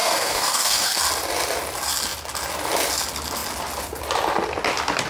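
Whole coffee beans pouring from a bag into a coffee maker's bean hopper: a dense rattle that slowly fades and thins to a few scattered clicks near the end.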